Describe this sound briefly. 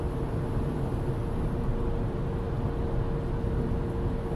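Steady road and engine noise inside a moving car's cabin as it drives through a road tunnel, with a faint steady hum.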